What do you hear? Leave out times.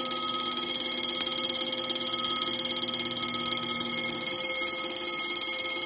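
The rumble of a passing train fades out.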